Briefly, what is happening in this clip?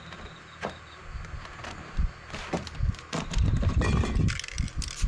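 Sheets of paper being slid and pressed by hand across a painted board, with irregular taps, knocks and rustles.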